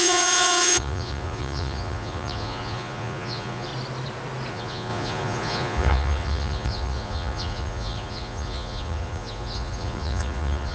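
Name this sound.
drill press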